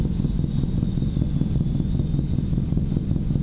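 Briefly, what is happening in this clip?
Steady low drone of heavy machinery running close by, a constant hum that does not change in level, with a faint high whine above it.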